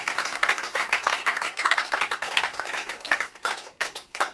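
Small audience applauding, the clapping thinning out to a few scattered claps near the end.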